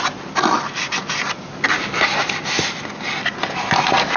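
Stiff white card being pressed and rubbed by hand: scattered short rubbing and scraping of paper against paper, with one sharper click near the end.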